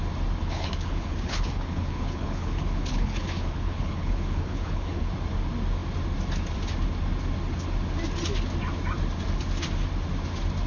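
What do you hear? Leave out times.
Steady low drone of a Chiltern Railways diesel multiple unit, heard from inside the carriage, with a few short clicks scattered through it.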